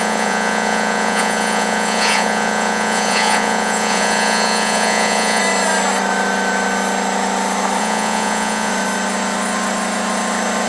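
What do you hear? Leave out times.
Offshore crane's machinery running steadily inside the operator's cab, a constant drone made of several fixed tones.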